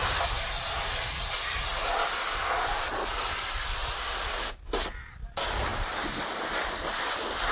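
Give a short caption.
High-pressure washer jet from an HTP pump spraying water against a truck's chassis and wheel arch: a steady hiss with a low rumble underneath.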